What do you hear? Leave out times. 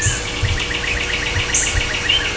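Birds calling in the background: short rising and falling chirps and a brief trill, over a low rumble.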